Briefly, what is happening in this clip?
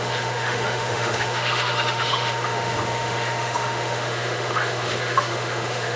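Aquarium filter running: water trickling and bubbling over a steady low hum, with small scattered clicks.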